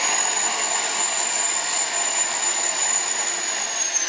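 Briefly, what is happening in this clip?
Homemade turbocharger jet engine fed with propane, running with a loud roar and a high turbine whine.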